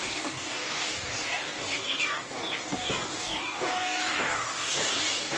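Birds chirping, with a few light metallic knocks as a steel plate lid is held down on a metal rice pot with a cloth.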